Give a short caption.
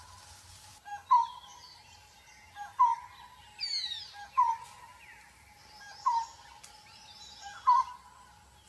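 Bird calls repeating at an even pace.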